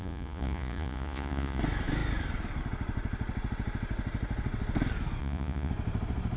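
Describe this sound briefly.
Single-cylinder engine of a Honda CRF Rally dual-sport motorcycle running steadily under the rider, with a few short knocks.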